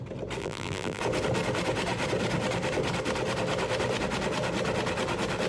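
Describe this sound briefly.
Zucchini being grated on a flat hand grater: fast, steady rasping strokes in three long runs with two short pauses.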